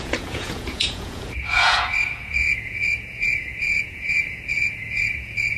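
A cricket chirping in a steady, even rhythm, a little over two chirps a second, starting about one and a half seconds in. Before it come a few faint clicks and rustles.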